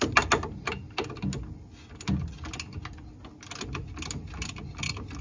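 Ratchet wrench clicking in short, irregular runs while undoing the nut on a front sway bar end link.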